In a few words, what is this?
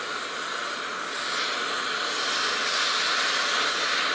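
cutting torch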